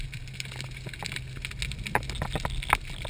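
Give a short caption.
Underwater ambience heard through a diving camera: water moving past the housing.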